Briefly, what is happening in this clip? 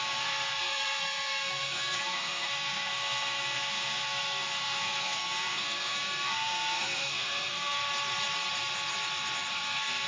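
CNC router spindle milling 19 mm MDF, a steady high whine over the hiss of the bit cutting, with a few brief dips in pitch.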